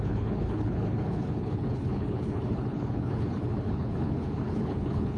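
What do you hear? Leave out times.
An old Ikarus bus's diesel engine running, heard from inside the passenger cabin as a steady low drone.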